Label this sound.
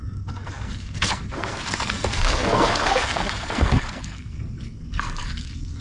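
fish splash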